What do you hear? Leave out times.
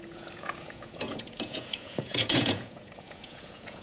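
Wooden spoon stirring a thick veal-tripe stew in a stainless steel pot, knocking and scraping against the pot's sides now and then.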